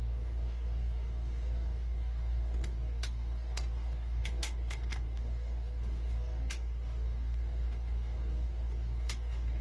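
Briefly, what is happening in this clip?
Scattered clicks, taps and scrapes of the Menendez Mag v3.0 pistol magazine's parts as it is assembled: the metal spring and follower pushed into the magazine body.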